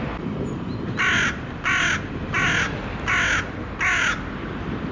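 Hooded crow cawing five times in an even series, harsh calls roughly two-thirds of a second apart, over a low steady background rumble.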